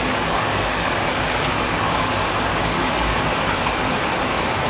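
Heavy rain pouring down steadily, an even hiss with no thunder heard.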